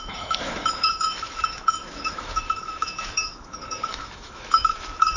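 A hunting dog's bell jangling with uneven, quick strikes as the dog moves through cover. It goes quiet for about a second midway, then rings again.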